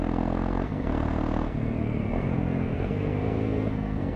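KTM 690 SMC supermoto's single-cylinder engine accelerating on the road, its pitch climbing and then dropping twice, about one second and just under two seconds in, as it shifts up through the gears, then pulling more steadily.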